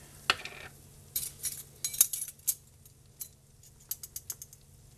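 Metal tablespoon clinking and scraping against a flour container while scooping out flour, a string of sharp clinks with lighter ticks near the end.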